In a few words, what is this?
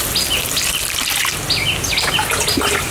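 water splashing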